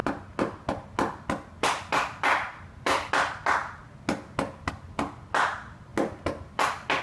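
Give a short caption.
Hand claps performing a written rhythm line.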